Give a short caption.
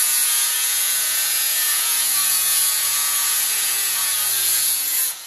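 Angle grinder with a cut-off wheel cutting through sheet steel, throwing sparks.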